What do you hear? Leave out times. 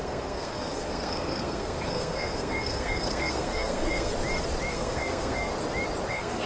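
Outdoor ambience of wind over an open field, rising in gusts a few times. Small birds call over it.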